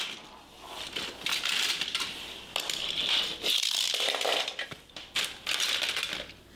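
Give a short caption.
Die-cast toy cars rolling and clattering across a hard floor.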